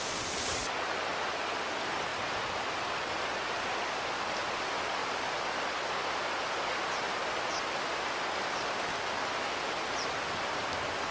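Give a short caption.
Steady rush of a shallow river running over a riffle.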